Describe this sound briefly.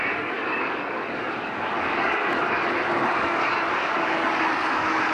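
Boeing 787 jet airliner with Rolls-Royce Trent 1000 engines, landing. A loud, steady jet rush swells as it passes close.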